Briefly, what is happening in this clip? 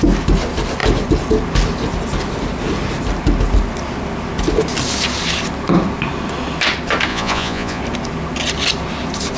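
Hands handling and rubbing sheets of paper on a cutting mat as one page is glued and smoothed down onto another.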